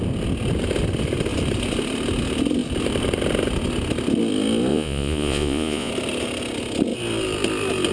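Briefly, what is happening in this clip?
KTM dirt bike engine heard on board while riding a trail, its pitch rising and falling over and over as the throttle is opened and eased off, over a heavy low rumble.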